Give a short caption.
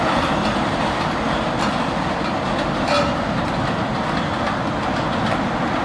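New York City Subway train running into an elevated station and rolling past close by, its wheels rumbling and rattling on the elevated track.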